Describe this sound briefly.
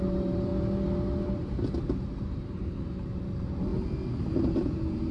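Audi R8's V10 engine and exhaust at autobahn speed, heard from inside the cabin over wind and road noise. The engine note steps up and down several times as the automatic gearbox changes gears.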